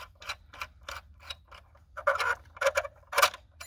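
Steady clicking, about three clicks a second, as a loosened wheel lock nut is spun off its stud by hand, louder for a stretch past the middle.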